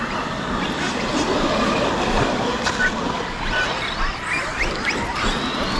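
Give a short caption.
Several brushless electric RC monster trucks running hard on a dirt track, their motor whine rising and falling in pitch as they accelerate and slow, over a steady noisy haze.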